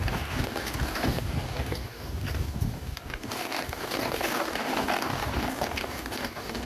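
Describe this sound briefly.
Mountain bike rolling over a hard, stony dirt track: tyres on rock and dirt, with irregular knocks and rattles from the bike over the rough ground and a faint steady hum underneath.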